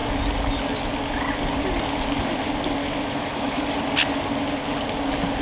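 Steady low rumble with a constant low hum, and one short, higher sound about three and a half seconds in.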